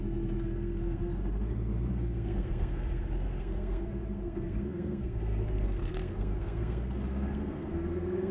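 Goggomobil microcar's two-stroke twin engine heard from inside the car, running steadily and then rising in pitch near the end as the car accelerates.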